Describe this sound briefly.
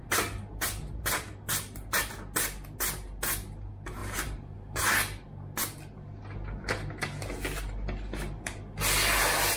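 Freshly sharpened kitchen knife slicing through a magazine page in a paper-cutting sharpness test. A longer hissing cut comes first.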